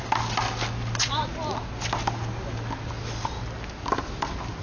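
Sharp slaps of a rubber handball being struck by hand and rebounding off a concrete wall and court, several in quick succession in the first second or so. Fainter taps and footsteps on the concrete follow, with a brief voice.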